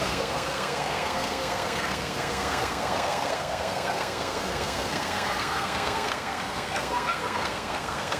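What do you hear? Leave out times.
Several water jets from mounted fire-hose nozzles spraying and splashing against a building wall, a steady rushing spatter, with children and adults chattering around it.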